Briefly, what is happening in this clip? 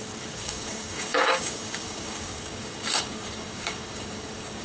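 Plastic clicks and snaps as a small screwdriver pries apart a Ford Fiesta Mk6 dashboard air vent, its trim ring and inner vent being levered off the housing.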